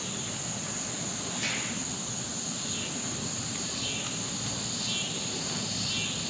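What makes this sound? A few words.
insects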